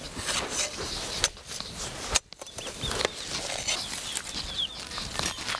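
A spoon clicking and scraping against a bowl in small, irregular knocks while someone eats, with birds chirping in the background.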